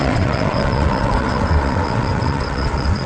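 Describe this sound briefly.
Wind rushing over the microphone and road noise from a moving bicycle.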